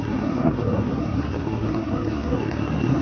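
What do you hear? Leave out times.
Motorcycle engine running at a steady road speed, with road and wind noise and the engine of a bus travelling just ahead.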